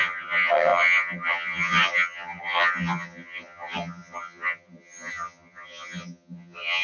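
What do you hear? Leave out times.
Sandblasting nozzle hissing in a blast cabinet as fine silicon carbide grit at 40–50 psi strips the thick coating off a ceramic flower pot. The hiss swells and fades over and over, and a man's voice murmurs faintly at times.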